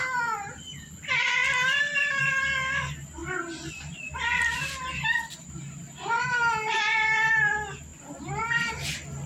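Domestic cats meowing over and over: about six meows, some short and some long and drawn out, with brief gaps between them.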